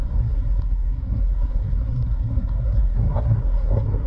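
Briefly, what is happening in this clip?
Porsche 997 flat-six car driving at steady speed, heard from inside the cabin: a continuous low rumble of engine and road noise.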